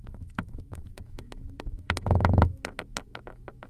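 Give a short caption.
Fine sand pouring into a glass, its grains landing as scattered sharp ticks over a low hum.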